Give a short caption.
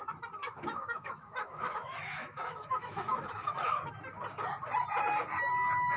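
A large flock of Sonali chickens clucking and chattering continuously.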